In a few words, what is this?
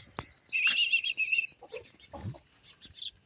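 chicken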